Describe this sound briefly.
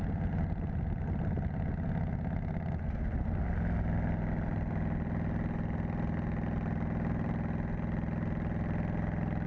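Harley-Davidson V-twin motorcycle engine running steadily under way while climbing a mountain road, heard from a camera mounted on the bike.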